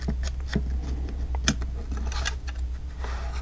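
Scattered small clicks and brief light scrapes of hard plastic as the loosened red plastic side frame of a Mares Genius dive computer is worked free and lifted off the housing.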